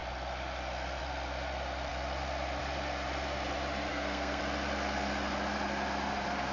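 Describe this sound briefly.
Fendt Vario tractor engine running steadily under load while pulling a reversible plough.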